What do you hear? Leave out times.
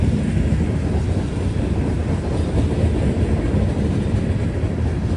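Freight cars of a Norfolk Southern train rolling past with a steady, heavy rumble of steel wheels on rail.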